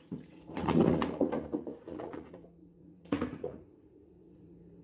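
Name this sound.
food pouring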